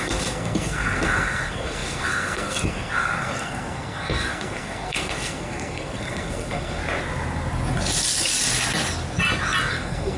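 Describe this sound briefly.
Stainless steel plates, a bowl and a steel serving spoon clinking and scraping against each other as rice is spooned out.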